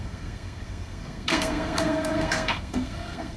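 Epson P50 inkjet printer starting a CD print: its feed motor runs for about a second, with a steady whir and a few clicks, as it draws the loaded CD tray in. A faint click comes just before.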